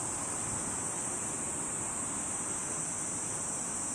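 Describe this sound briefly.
Steady high-pitched chorus of cicadas droning without a break.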